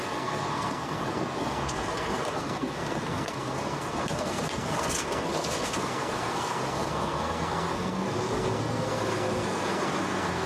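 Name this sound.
car engine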